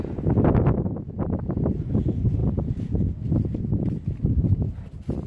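Wind buffeting the microphone in irregular gusts, a heavy low rumble that swells and drops, easing off near the end.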